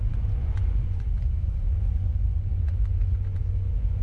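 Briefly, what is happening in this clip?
Steady low rumble of a car's engine and road noise, heard from inside the cabin while it drives.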